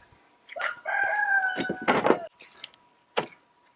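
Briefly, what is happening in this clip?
A rain-soaked wooden pallet being pried apart with a pry bar: repeated knocks, cracks and clatters of metal on wood and loosened boards.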